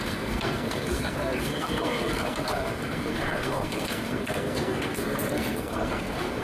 Berlin, Friedrichstr., bookstore - christmas bookstore
a year later...